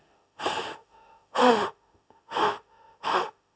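Four short puffs of breath, about once a second, blown across hydrographic film floating on water to push a trapped bubble out from under it.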